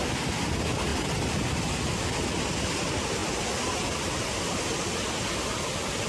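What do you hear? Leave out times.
Steady rushing wash of small ocean waves breaking and running up a sandy beach.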